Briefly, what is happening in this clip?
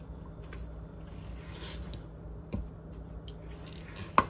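Silicone spatula stirring thick molasses cookie dough by hand in a stainless steel mixing bowl: soft squelching and scraping strokes.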